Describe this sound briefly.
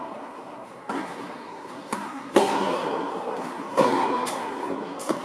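Tennis rally.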